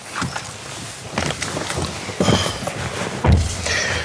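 Rustling and shuffling of a person climbing into a car's rear seat, with one dull thump about three and a half seconds in.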